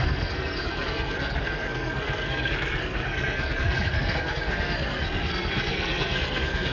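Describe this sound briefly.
Diesel locomotive hauling a passenger train, its engine running steadily as it approaches, with a steady high whine over the rumble.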